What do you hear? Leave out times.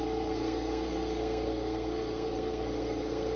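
GasGas-liveried KTM RC16 MotoGP bike's V4 engine running steadily on its warm-up, held at a constant idle with no revving.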